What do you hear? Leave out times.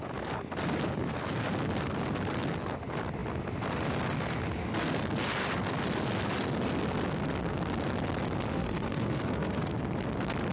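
Wind buffeting the microphone of a vehicle travelling along a road, a loud steady rush with the vehicle's running noise underneath.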